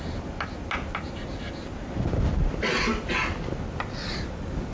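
Chalk ticking and scraping faintly on a blackboard as lines and labels are drawn, with a few sharp taps in the first second or so. A short cough near the middle is the loudest sound.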